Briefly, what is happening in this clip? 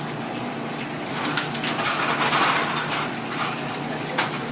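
Kitchen background noise.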